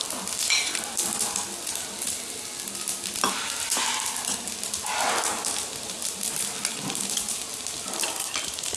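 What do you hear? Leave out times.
Hot food sizzling and crackling steadily.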